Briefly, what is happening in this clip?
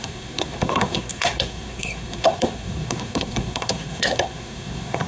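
Irregular small clicks and taps of a loom hook and stretched rubber bands against the plastic pegs of a Rainbow Loom as bands are looped.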